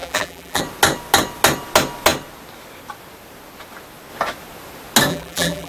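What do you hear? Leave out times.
Hammer blows on a steel rod clamped in a bench vise, bending it into a sump pump handle.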